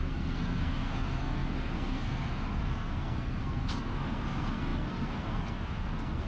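City street traffic: a steady rumble and hiss of passing cars, with one short sharp click about four seconds in.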